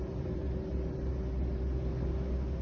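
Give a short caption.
Vehicles queued at a fuel station, a steady low traffic rumble with a faint steady hum.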